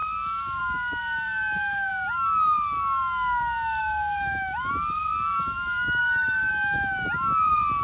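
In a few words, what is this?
siren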